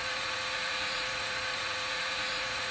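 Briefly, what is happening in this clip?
Small electric motor of a battery-powered rotary heel smoother running with a steady whine.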